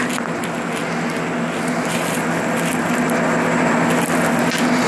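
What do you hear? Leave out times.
A few light clicks and taps from handling a marker pen and AR-15 barrel parts, over a steady hum.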